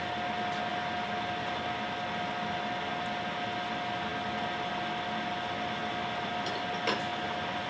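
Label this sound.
shop machinery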